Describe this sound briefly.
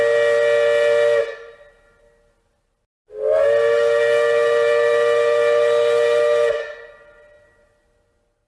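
Steam train chime whistle sounding several close notes together: a few quick short toots.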